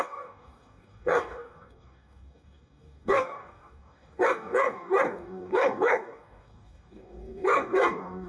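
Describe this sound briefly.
German Shepherd guard-barking at an intruder: loud, sharp barks, some single and some in quick runs of two to four, with short pauses between.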